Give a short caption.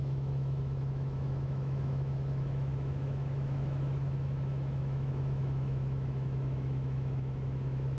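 Mooney M20J's four-cylinder Lycoming engine and propeller droning steadily, heard inside the cabin.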